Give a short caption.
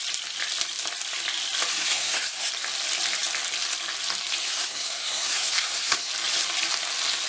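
Raw chicken pieces frying in hot oil in a frying pan.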